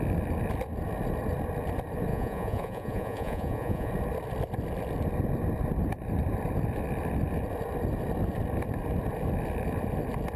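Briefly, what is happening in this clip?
Steady, loud wind rumble on the microphone of a camera mounted on a moving road bicycle, buffeting with the rider's speed.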